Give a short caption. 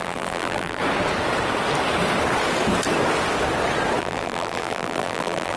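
Sea swell surging and washing over rocks, a steady rush that rises and falls gently as waves break, with some wind on the microphone.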